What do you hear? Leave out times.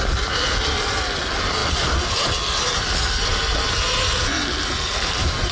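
Surron Ultra Bee electric dirt bike riding along a leaf-covered single track. The electric motor whines and varies with speed, over a steady low rumble and tyre noise on the dirt and leaves.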